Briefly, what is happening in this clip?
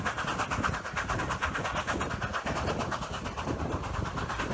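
Narrow-gauge steam train running, heard from an open gondola car: a loud, steady rumble and rattle of the wheels on the rails, without a break.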